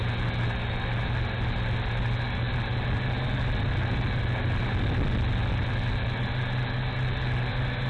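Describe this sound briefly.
Motors and propellers of a small Altitude 2.0 quadcopter drone whining steadily, recorded up close by its own onboard camera, over a constant low hum.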